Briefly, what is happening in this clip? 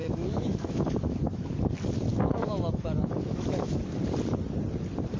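Wind buffeting the microphone in a steady low rumble over the wash of ocean surf.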